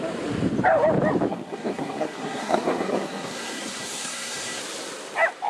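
Surf washing on a lava-rock shore, with a sea blowhole spouting about three and a half seconds in: a rising, rushing hiss of spray. Short, loud, wavering pitched cries come about half a second in, and two brief ones come near the end.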